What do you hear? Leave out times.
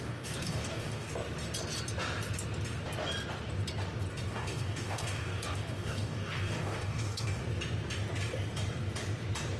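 Wire hooks clicking and tapping against a metal balcony railing as they are hung on it, many short irregular ticks over a steady low rumble.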